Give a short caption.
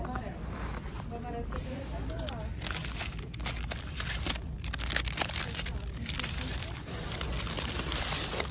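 Shop ambience: faint, indistinct voices in the background over a low steady hum.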